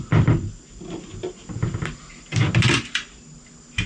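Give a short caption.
Hand-squeeze staple gun driving staples through jute upholstery webbing into a wooden seat frame: several short, sharp snaps and knocks.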